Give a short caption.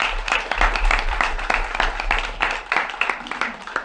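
Light applause from a small theatre audience.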